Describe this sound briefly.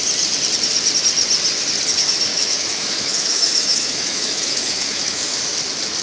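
Huge numbers of swiftlets and bats flying in the cave make a dense, unbroken, high-pitched chorus of clicks and calls.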